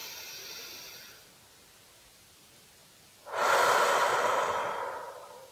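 A woman's slow, deep belly breath: the end of a soft inhale fading out about one and a half seconds in, a pause, then a longer, louder exhale starting about halfway through and tapering off near the end.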